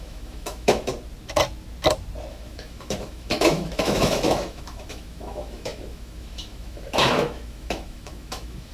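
Cream pies hitting faces and bodies in a pie fight: sharp clacks of pie tins and wet splats, with a longer messy burst about three and a half seconds in and another near the end.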